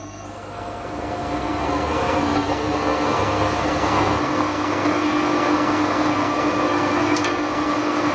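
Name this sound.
lathe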